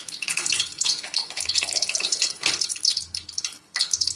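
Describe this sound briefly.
Fenugreek seeds crackling and spluttering in hot oil in a steel pan.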